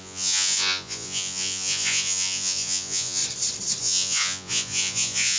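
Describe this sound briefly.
Blending brush dabbed on an ink pad and brushed in short strokes over embossed, heat-embossed cardstock: faint, dry swishing and scratching.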